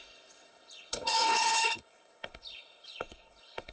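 Footsteps on a hard floor at a slow walking pace, with small birds chirping in short, repeated falling notes. A loud noisy burst lasting just under a second comes a little after a second in.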